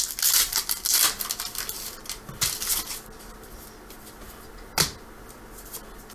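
Trading card pack wrapper torn open and crinkled by hand over the first few seconds, then the stack of cards rustling as it is handled and flipped through, with one sharp tap about five seconds in.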